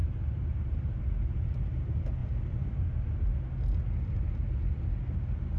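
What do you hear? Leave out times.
Car interior road noise while driving on a snow-covered road.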